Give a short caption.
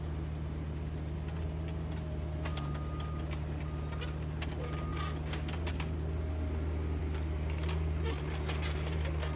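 Bobcat E17 mini excavator's three-cylinder Kubota diesel running steadily.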